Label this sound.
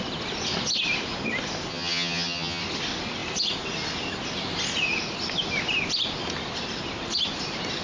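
bird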